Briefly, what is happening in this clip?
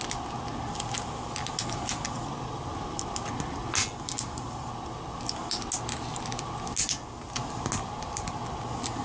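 Small plastic building bricks being handled and pressed together: irregular sharp clicks and clacks, a few louder than the rest, over a faint steady hum.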